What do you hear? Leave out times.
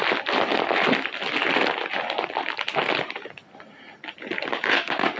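Packing material crumpled and rustled by hand while a package is unwrapped.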